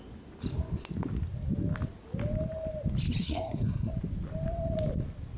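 A dove cooing: a series of about five soft coos, each a single clear note about half a second long, beginning a little over a second in.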